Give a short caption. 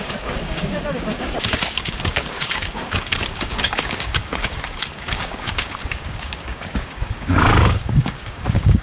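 Horses walking down a muddy, stony forest trail: irregular hoof thuds and clicks, with brush and dry bracken rustling against horse and rider.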